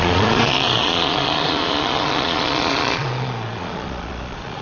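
Mahindra Thar engine revving up hard and holding high revs for about two seconds, then dropping back down, as it strains on a tow strap to drag a stuck 4x4 out of the mud.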